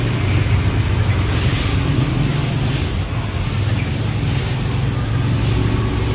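A motor vehicle engine running steadily, heard as a low, even hum.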